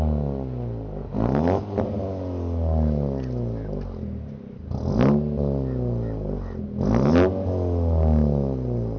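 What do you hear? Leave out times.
Honda Civic FK7's 1.5-litre turbocharged four-cylinder blipped repeatedly through an aftermarket Max Racing loop-series catback exhaust with twin tips.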